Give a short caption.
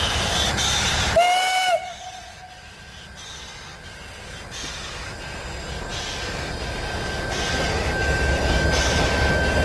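141R steam locomotive hauling a special train away and past.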